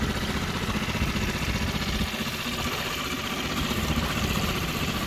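Small boat's outboard motor running steadily under way, with wind and water rushing past; the whole sound jumps louder a fraction of half a second in.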